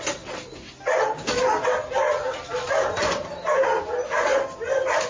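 Several retired racing greyhounds barking over one another in their kennel pens, a continuous chorus of short barks. There are two sharp clicks, about one and a half and three seconds in.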